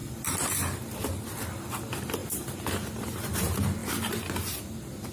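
A pen tip scraping at and breaking the seal sticker on a cardboard product box, with irregular taps, scrapes and rustles of the box being handled.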